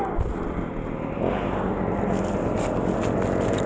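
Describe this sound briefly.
Gas backpack leaf blower running steadily at high throttle.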